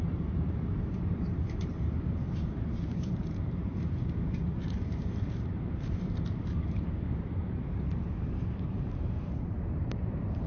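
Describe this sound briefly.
Steady low rumble of cabin noise aboard an Airbus A350-900 airliner, with a few faint ticks over it.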